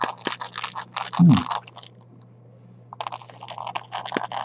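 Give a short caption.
A freshly 3D-printed plastic worm gear and gear wheel being turned by a hand crank.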